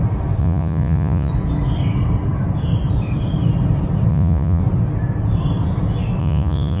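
Small birds chirping now and then over a steady low background rumble.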